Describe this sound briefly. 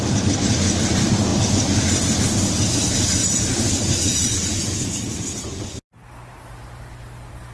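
London Overground Class 378 electric train passing close by on the third-rail DC line.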